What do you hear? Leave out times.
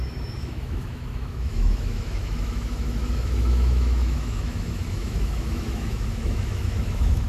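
Bus running along the road, heard from inside the cabin.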